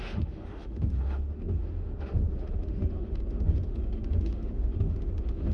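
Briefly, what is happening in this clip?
Cabin sound of a Jeep Cherokee Trailhawk driving slowly on a wet dirt road: a steady low engine and tyre rumble with a faint hum, and rain pattering on the body and windshield as many small ticks.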